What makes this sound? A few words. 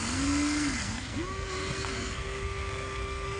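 RC excavator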